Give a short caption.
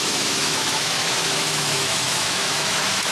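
Cars driving on a road.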